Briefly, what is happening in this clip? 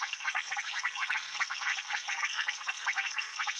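Dense frog chorus of many rapid, overlapping clicking calls.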